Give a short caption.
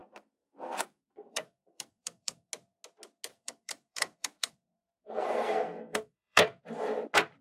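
Small magnetic balls being handled: strips of balls rubbed and slid against each other in short bursts, with sharp clicks as balls snap together.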